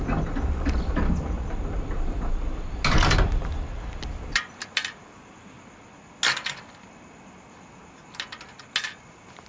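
A gate being pushed and shaken: a low rumble with scraping and rattling, a loud bang about three seconds in, then a few short, sharp metallic clicks at the latch.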